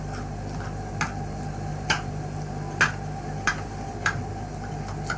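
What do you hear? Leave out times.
Light clicks and taps of small hard objects handled on a tabletop, about ten of them at irregular spacing, over a steady low hum.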